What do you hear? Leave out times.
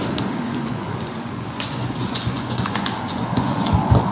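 Origami paper rustling and crinkling faintly as it is folded and creased by hand, with small clicks and ticks of the paper being pressed flat.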